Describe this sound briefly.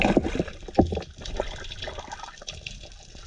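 Muffled underwater sound picked up by a diving camera: irregular rushes of moving water and bubbling gurgles, with occasional knocks, as a speared fish is handled underwater.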